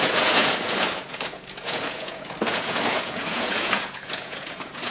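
Cardboard box and plastic wrapping rustling and crinkling in irregular bursts as a package is unpacked and a long item in a clear plastic sleeve is pulled out, loudest in the first second.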